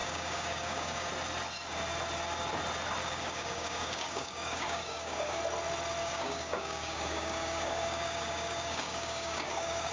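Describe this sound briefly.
Firewood processing machine's powered saw cutting logs into rounds over the steady hum of its motor, with scattered knocks of logs and cut pieces against the machine.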